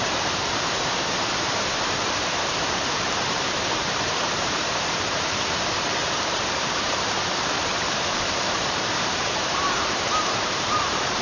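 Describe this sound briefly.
Steady rushing of flowing river water.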